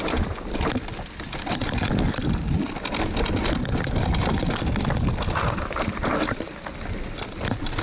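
Mountain bike riding over rocky singletrack: irregular knocks, clicks and rattles as the tyres and frame jolt over stones, over a steady rush of wind on the microphone.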